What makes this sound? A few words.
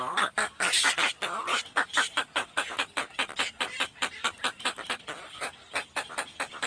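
egret chick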